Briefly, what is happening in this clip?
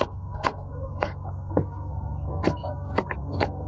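Chef's knife cutting tomatoes on a wooden cutting board.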